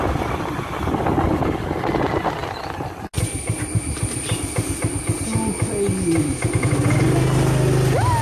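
Motor scooter riding along, engine and wind noise mixed. The sound cuts off suddenly about three seconds in and is replaced by a few sliding tones and a louder low drone later on.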